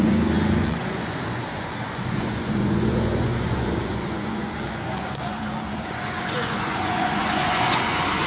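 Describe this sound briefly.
Diesel truck engines and other road vehicles driving past.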